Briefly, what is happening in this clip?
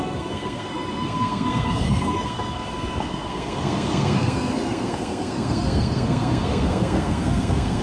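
MBTA Green Line Type 8 light rail train pulling away from the platform and picking up speed.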